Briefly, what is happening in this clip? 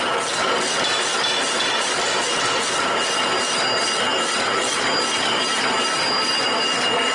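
Automatic single-strand barbed wire machine running, with a fast, even metallic clatter over a steady high whine.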